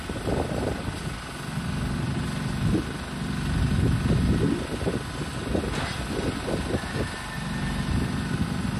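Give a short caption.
Tracked demolition excavator's diesel engine running.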